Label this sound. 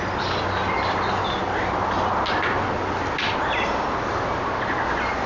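birds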